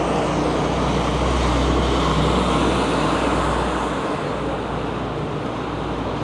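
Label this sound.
traffic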